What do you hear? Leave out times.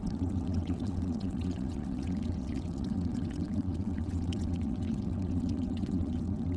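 Hot water poured steadily from a saucepan onto a frozen metal water hydrant, splashing off it onto the ground, to thaw the frozen spigot. The pour runs unbroken, with many small splashes.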